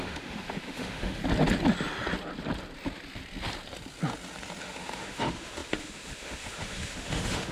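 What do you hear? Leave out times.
Trek Slash 8 full-suspension mountain bike riding down a rough, wet trail: tyres rolling over dirt, rocks and roots, with irregular knocks and rattles from the chain and frame over a low rumble.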